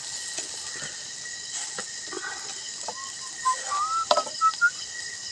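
Birds and chicken roasting on sticks over glowing wood coals, sizzling faintly with a few small crackles. About three and a half seconds in comes a short run of whistled notes, several of them rising.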